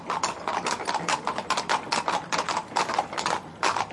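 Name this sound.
horse hooves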